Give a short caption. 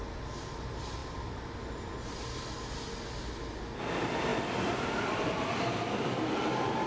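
Brasília metro electric train running through a station, its motor whine falling in pitch as it slows over a low rumble.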